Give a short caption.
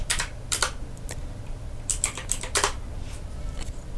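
Typing on a computer keyboard: irregular keystroke clicks in short runs with pauses between them.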